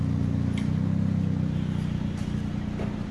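Toyota Corolla Altis four-cylinder engine idling through an aftermarket Akrapovič-style dual exhaust with its remote-controlled valve open: a loud, deep, steady idle drone that eases slightly toward the end.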